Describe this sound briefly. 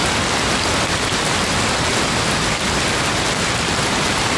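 Steady rain falling: an even, dense hiss with a few louder single drops ticking now and then.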